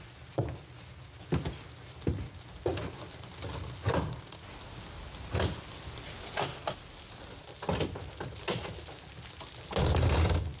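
Steady rain with a run of sharp knocks and rattles from a glass shop door and its locks as it is worked from inside. A louder rattle lasting about a second comes near the end.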